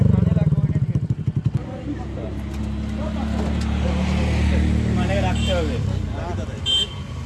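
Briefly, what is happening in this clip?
TVS Ntorq 125 scooter's single-cylinder four-stroke engine running through an aftermarket silencer held to the exhaust outlet, loud and shifting in pitch as the throttle is worked.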